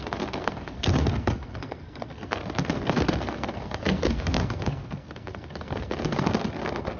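Aerial fireworks shells bursting in a dense, continuous barrage: many rapid sharp bangs, with deeper booms about once a second.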